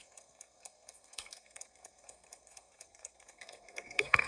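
Vintage Westclox wind-up alarm clock ticking in a quick, even beat, several ticks a second: the movement is running. A brief louder noise comes near the end.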